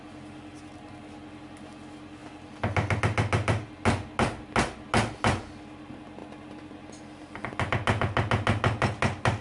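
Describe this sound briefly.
A silicone spatula with a wooden handle knocking against the side of a plastic mixing bowl as pumpkin pie filling is stirred briskly.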